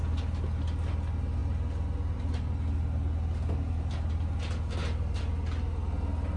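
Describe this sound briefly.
Portable generator engine running steadily with a loud low hum.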